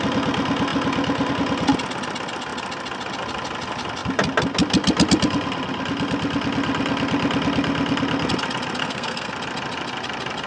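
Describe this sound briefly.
A small fishing boat's engine running steadily.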